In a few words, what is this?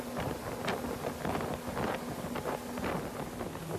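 outboard motor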